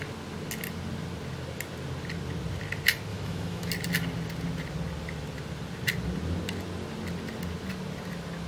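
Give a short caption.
Small 3D-printed plastic parts clicking and tapping as they are handled and fitted together by hand.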